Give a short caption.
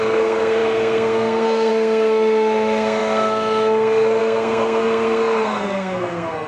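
Table-mounted router running at full speed while a test board is fed past a 1/2-inch round-over bit.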